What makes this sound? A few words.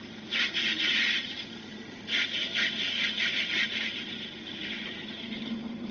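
lathe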